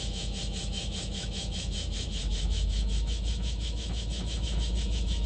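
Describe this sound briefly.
N class diesel locomotive heard from the cab as the train pulls away: the engine runs with a fast, even pulsing, and a deep rumble builds and grows louder as the train gathers speed.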